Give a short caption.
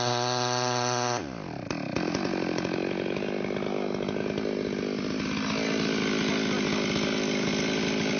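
Stihl two-stroke chainsaw running at full throttle while ripping timber lengthways, its engine note sagging and wavering under the load of the cut.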